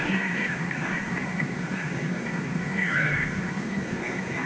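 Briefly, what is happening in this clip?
Geese honking in repeated short calls that rise and fall in pitch, some in overlapping clusters.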